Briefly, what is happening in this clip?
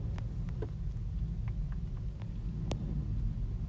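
Steady low rumble inside a car cabin, with a couple of faint clicks.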